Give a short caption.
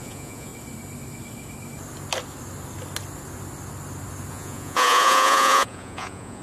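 Stump being cut apart and chipped away from an aluminum cast.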